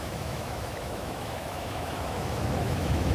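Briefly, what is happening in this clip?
Steady, quiet rain-like ambient noise.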